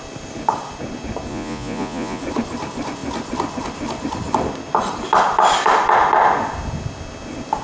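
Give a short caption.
Chef's knife chopping cooked shrimp on a wooden cutting board: a run of short knocks of the blade on the wood.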